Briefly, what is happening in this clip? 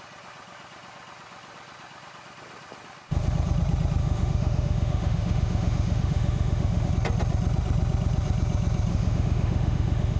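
Yamaha V Star 1300's V-twin engine idling while the bike stands still.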